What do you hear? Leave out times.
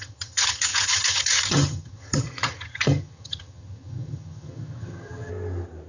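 Plastic 3x3 speed cube being turned fast during a speedsolve, a rapid irregular clatter of layers clicking.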